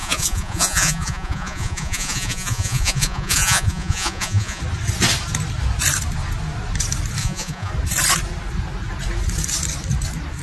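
A small metal garden trowel scraping into sandy soil and tipping it into a plastic flowerpot, in short scrapes and pours every second or few.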